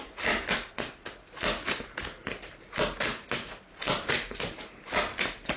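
A 32-card Lenormand oracle deck being shuffled by hand: an irregular run of short card snaps and taps, about three or four a second.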